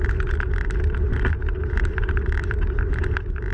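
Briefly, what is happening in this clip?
A bicycle rolling along a snowy road, heard from a camera mounted on the bike: steady rumble and hiss of the tyres on the packed snow and road, wind on the microphone, and frequent small knocks and rattles over bumps.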